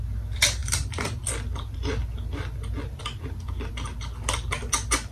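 Paqui Haunted Ghost Pepper tortilla chips being bitten and chewed: an irregular run of crisp crunches.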